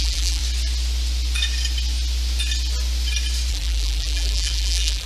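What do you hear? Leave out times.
Steady low electrical hum and hiss from the sound system, with a few faint clinks of the altar vessels being handled at the altar.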